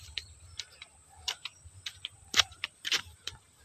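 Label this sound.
clicks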